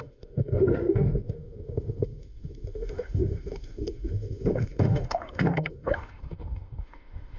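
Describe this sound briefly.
Water heard through an action camera's waterproof housing underwater: muffled sloshing and gurgling bubbles, with irregular surges and a few sharper crackles.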